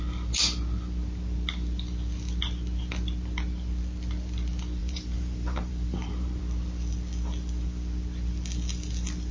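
A sharp lighter click about half a second in, then faint scattered small mouth clicks and puffs as a tobacco pipe is drawn on while being lit, over a steady low hum. A soft breathy exhale of smoke comes near the end.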